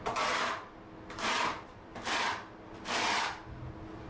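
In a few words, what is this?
trowel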